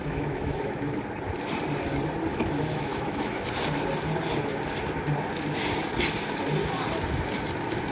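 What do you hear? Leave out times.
A paper-and-tape-wrapped parcel being handled and turned over: scattered crinkles, scrapes and taps over a steady background hum.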